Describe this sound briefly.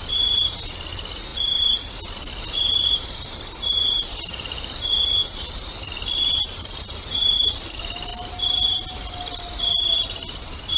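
Crickets chirping.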